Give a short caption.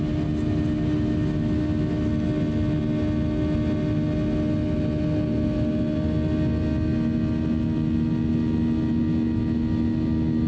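Cabin noise of a Boeing 737-800 climbing out after takeoff: the CFM56 jet engines and airflow make a steady drone with a hum of several even tones.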